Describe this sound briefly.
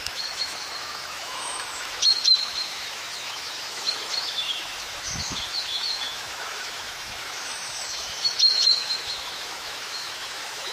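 Small birds chirping in short repeated phrases over the soft rush of a flowing river.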